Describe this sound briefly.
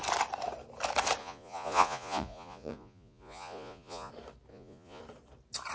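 Close-miked chewing and crunching of powdery, slushy ice.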